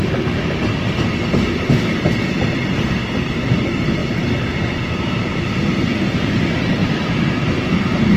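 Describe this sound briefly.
Freight train wagons rolling past at close range: a steady rumble and clatter of wheels on the rails.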